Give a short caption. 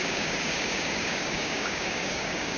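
A stream rushing over rocks and small cascades: a steady, even rush of water.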